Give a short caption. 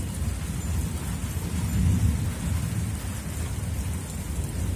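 Steady rain falling.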